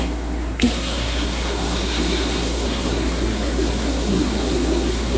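Nordson Encore electrostatic powder-coating gun spraying: a steady hiss of air and powder starts about half a second in, over a low steady hum.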